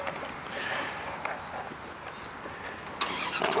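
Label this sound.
vehicle engine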